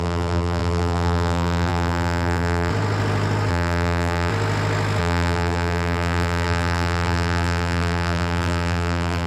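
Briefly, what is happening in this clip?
Tractor engine running at a steady, even speed under load while pulling a tine cultivator through the soil, heard close up from the tractor.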